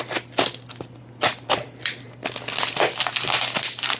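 Packaging being handled and unwrapped: a run of short crinkles and crackles, scattered at first and denser over the last second and a half.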